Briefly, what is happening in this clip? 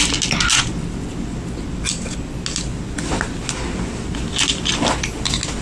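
Small plastic Lego-compatible building bricks clicking and rattling as they are picked from a loose pile and pressed onto a model.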